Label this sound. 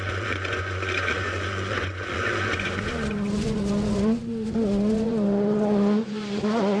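race car engine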